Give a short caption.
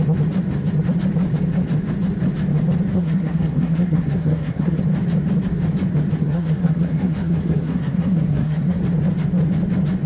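Steam locomotive running along the line, heard close up from a microphone mounted on the front of the locomotive: a steady rumble from the engine and its wheels on the rails.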